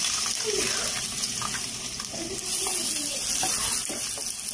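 Chopped onion frying in oil in a skillet: a steady, soft sizzle with a few faint light clicks.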